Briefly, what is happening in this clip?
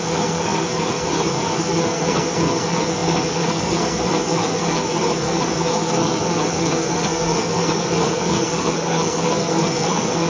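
JT-SLT-900 thermal paper slitter rewinder being started.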